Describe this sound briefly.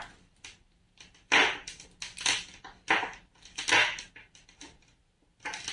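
Handling noises from unpacking a multimeter on a wooden desk: irregular rustles, rattles and light knocks as the test leads are untangled and the meter is set down.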